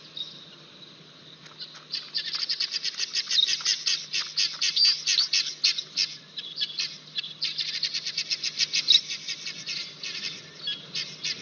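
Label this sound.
animal calls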